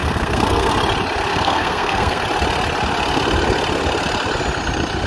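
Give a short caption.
Kubota M6040 tractor's four-cylinder diesel engine running steadily under load as it works the soil with its front blade.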